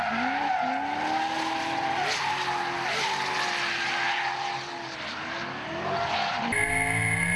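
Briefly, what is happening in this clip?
Supercharged BMW E92 M3 V8 drift car revving up and down while sliding sideways, with tyre squeal.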